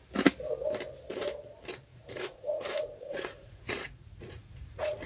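A person biting into and chewing crunchy spicy corn tortilla chips, the mouth close to the microphone: a sharp crunch about half a second in, then irregular crisp crackles as the chip is chewed.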